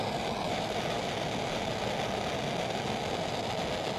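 Propane torch burning with a steady rushing flame, heating a fluxed 3/4-inch copper sweat joint before the solder is fed in.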